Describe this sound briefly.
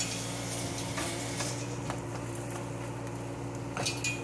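Kubota K008 mini excavator's diesel engine running steadily while its bucket tears out bushes.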